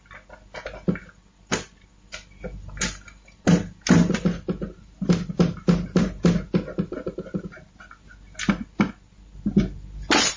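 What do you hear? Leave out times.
Irregular clicks, taps and rattles of a screwdriver and hands working inside an opened LED TV, driving screws to hold a circuit board in place and handling its cables.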